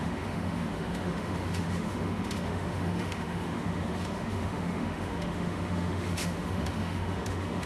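Pot of noodle soup simmering on the stove over a steady low hum, with a few short clicks as tongs stir the noodles against the steel pot.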